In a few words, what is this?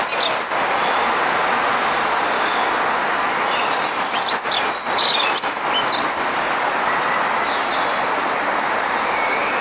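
bird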